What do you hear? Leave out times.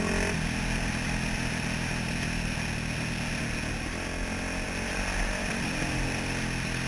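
2003 Honda CRF450R's single-cylinder four-stroke engine pulling along a dirt trail, its pitch rising and falling with the throttle.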